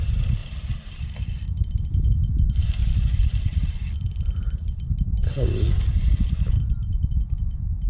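Shimano Stradic 2500 spinning reel cranked in three bursts, each a fast, high whirring clicking, as line is wound in with the rod bent under a fish. A steady low wind rumble on the microphone runs beneath it.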